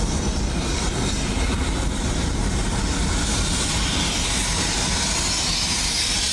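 Car road noise, a steady low rumble, as the vehicle moves slowly; from about halfway a high hiss grows louder: gas venting from the wreckage.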